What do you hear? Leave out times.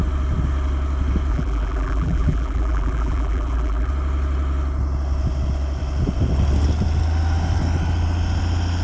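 Helio Courier's piston engine and propeller running steadily on the ground, a strong low drone with irregular buffeting over it.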